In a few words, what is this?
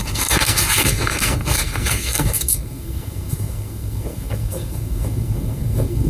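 paper money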